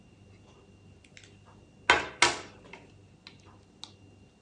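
Cooked crab shell cracking as it is pulled apart by hand: two sharp cracks about a third of a second apart, roughly two seconds in, with a few lighter shell clicks around them.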